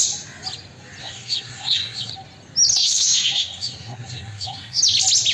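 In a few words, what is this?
bird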